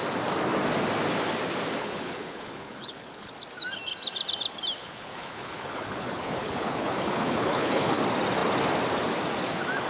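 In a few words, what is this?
ocean waves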